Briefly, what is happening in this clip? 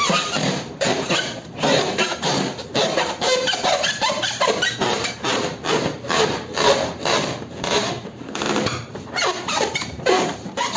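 Hands rubbing and squeezing an inflated latex balloon.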